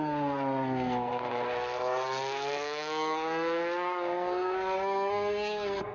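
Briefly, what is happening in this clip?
Honda RC213V MotoGP bikes' V4 engines at racing speed, pitch climbing as they accelerate through the gears and falling away on braking and as they sweep past. Several passes are cut one after another.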